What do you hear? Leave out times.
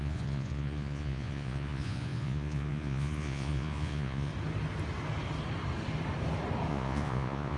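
Steady low engine rumble, unchanging in pitch and level.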